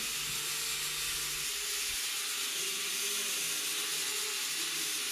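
Mini quadcopter's motors and propellers whirring steadily as it hovers and turns: an even hiss with a faint hum underneath.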